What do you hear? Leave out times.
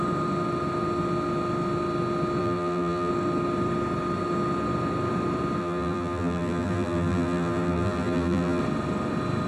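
Helicopter turbine engines and rotor running steadily, heard from inside the cabin while the aircraft is still on the helipad before lift-off: a loud drone with a constant whine.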